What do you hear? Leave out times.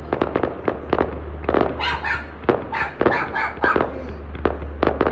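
A fireworks display going off.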